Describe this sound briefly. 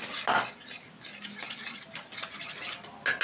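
A metal spoon clinking and scraping against a ceramic bowl while stirring white PVA glue for slime, in a few short bouts.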